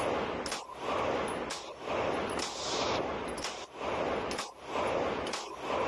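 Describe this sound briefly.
Nine-millimetre Glock pistol fired in slow, steady aimed shots.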